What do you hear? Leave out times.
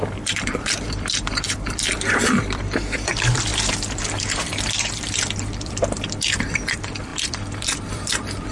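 Close-miked chewing and wet mouth clicks from eating braised pork nose.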